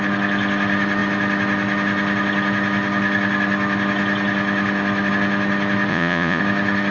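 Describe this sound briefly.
CNC lathe running through a turning cycle: a steady hum of several tones from the spindle drive and feed motor.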